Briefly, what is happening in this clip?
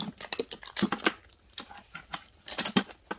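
Red snow crab legs being snipped with scissors and cracked and torn apart by hand: irregular crackles, snaps and tearing of shell in short clusters with brief pauses.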